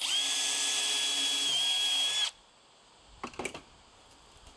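Power drill running steadily for about two seconds, then cutting off, as it drills holes in the PVC air intake pipe; a couple of light knocks follow.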